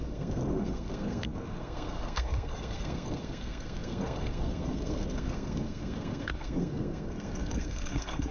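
Gravel bike rattling down a rough dirt singletrack: tyres rumbling over the dirt and the bike knocking over bumps, with a few sharp clicks.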